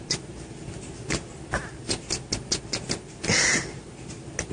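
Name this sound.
baby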